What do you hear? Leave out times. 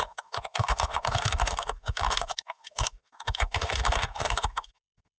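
Rapid typing on a laptop's computer keyboard, in four bursts of quick key clicks with short pauses between them.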